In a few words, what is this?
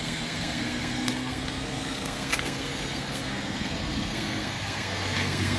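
car engine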